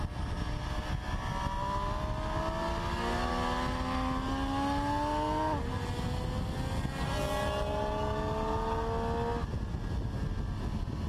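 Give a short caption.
Triumph Street Triple 765 RS's three-cylinder engine accelerating hard through the gears.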